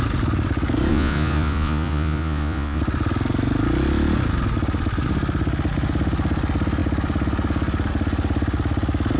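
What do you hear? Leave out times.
KTM 350 XC-F dirt bike's four-stroke single-cylinder engine running loud and close.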